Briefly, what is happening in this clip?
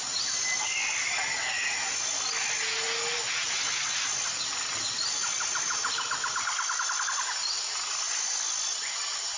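Tropical forest ambience.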